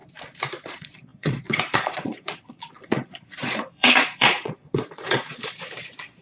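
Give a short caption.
A hockey card box being unpacked: irregular rustling and scraping of packaging, with light knocks and clacks as the box and its metal tin are handled.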